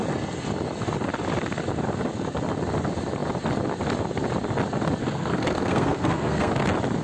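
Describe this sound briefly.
Wind rushing over the microphone of a rider on a motorcycle at around 60 km/h, loud and steady, with the bike's engine running underneath.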